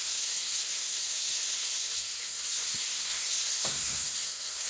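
Water poured onto the hot steel top of a Blackstone gas griddle, sizzling and hissing steadily as it flash-boils into steam. The plate is still well over 350 degrees.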